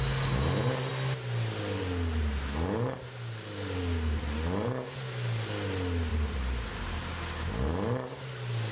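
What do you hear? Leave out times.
Turbocharged 1.6-litre four-cylinder of a 2013 Mini Cooper JCW (R56), running a tuned ECU, downpipe and pop-and-crackle map, blipped repeatedly on the dyno.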